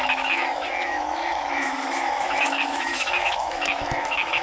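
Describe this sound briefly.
Frog chorus: many frogs calling over one another, with low repeated croaks under a steady, higher, dense trilling.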